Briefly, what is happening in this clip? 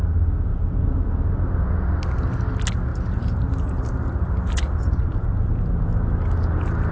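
Steady low rumble.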